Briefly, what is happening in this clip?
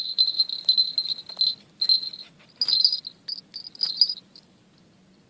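Small brass falconry bell on a hawk's leg jingling as the hawk shifts and tugs at its prey.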